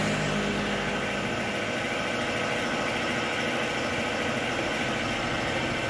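A motor running steadily, with a low hum that fades out about two seconds in.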